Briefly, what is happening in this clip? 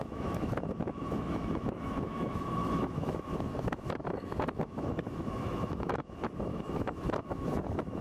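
Boeing B-52 bomber's eight jet engines running during start-up: a steady whine over a deep, continuous rumble, with irregular wind buffeting on the microphone.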